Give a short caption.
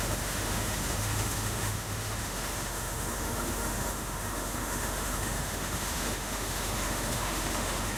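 Park fountain running: its water jet, and water overflowing the basin rim, splash steadily into the pool below as a constant rushing hiss. A low hum sits underneath and grows louder at times.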